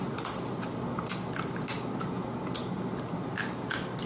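Eating boiled blue crab close to the microphone: crab shell being picked apart and meat chewed, heard as scattered crisp clicks and crackles at an irregular pace.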